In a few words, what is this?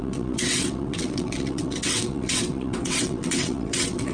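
vegetable peeler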